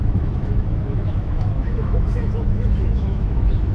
Marktplatz, Halle (Saale), Deutschland - market walk
walking over a small market at Marktplatz Halle, Monday morning
(Sony PCM D50, Primo EM172)